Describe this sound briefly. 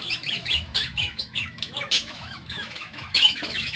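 Budgerigars (parakeets) chattering and chirping in a busy stream of high calls. At times it swells into fast runs of rapid, repeated chirps.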